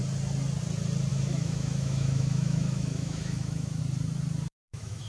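A steady low mechanical hum, like a motor running, that cuts out briefly near the end and returns fainter.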